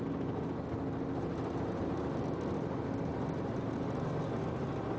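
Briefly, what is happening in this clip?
Robinson R44 Clipper II helicopter's rotors and six-cylinder Lycoming piston engine. It is heard first from outside as it hovers low.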